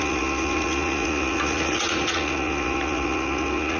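Steady electric hum of the Power Smokeless Grill's built-in smoke-extraction fan, with two quick clicks about two seconds in as a metal spatula lifts burger patties off the grate.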